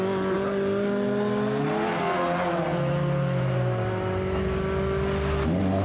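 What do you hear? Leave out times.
Ford Escort rally car at full throttle on a special stage: the engine note climbs, drops at lifts and gear changes, and climbs again several times.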